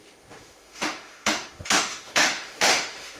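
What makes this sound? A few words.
scraping board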